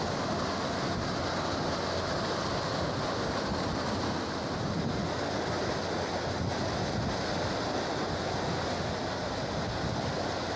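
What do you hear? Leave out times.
Wind gusting across the microphone, with waves washing on a choppy sea.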